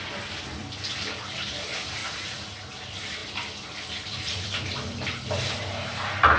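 Handheld shower head spraying water onto a dog's wet coat and a tiled shower floor, a steady hiss of running water. A short, louder sound breaks in near the end.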